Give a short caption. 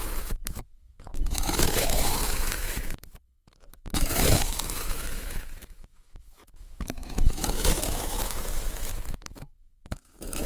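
Knife blade slicing down through packed kinetic sand, each cut a crunchy, grainy tearing sound.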